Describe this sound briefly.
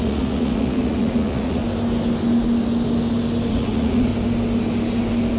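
SATAjet X5500 spray gun hissing as compressed air atomises 2K clear coat, the hiss swelling and easing with each pass. Under it the spray booth's extraction fans run with a steady hum.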